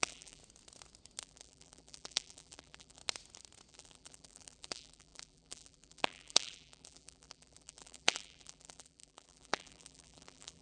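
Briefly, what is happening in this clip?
Log fire crackling in a fireplace: irregular sharp pops and snaps over a soft steady hiss.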